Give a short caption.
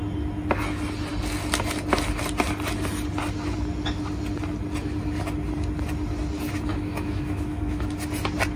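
Hands handling and squeezing a New Balance FuelCell Rebel v2 running shoe close to the microphone.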